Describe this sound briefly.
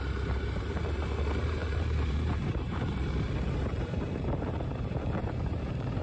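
Yamaha FZ's single-cylinder engine running while the bike is ridden, with wind rushing over the handlebar-mounted microphone.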